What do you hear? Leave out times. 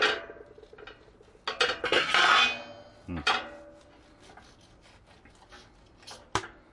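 Metal knife and fork clinking and scraping on a plate as steak is cut.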